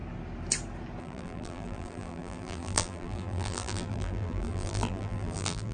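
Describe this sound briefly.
A cardboard mailer box being opened and unpacked by hand: soft rustling of tissue paper and a sticker being peeled off, with a few sharp taps and clicks of cardboard.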